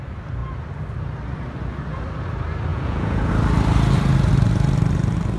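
A motor vehicle passing close by on the road, its engine and tyre noise growing louder, peaking about three and a half seconds in, then fading.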